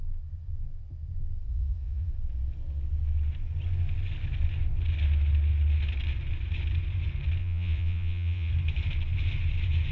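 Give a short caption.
Wind buffeting the microphone of an action camera mounted outside a moving car, a heavy low rumble, with road and tyre noise.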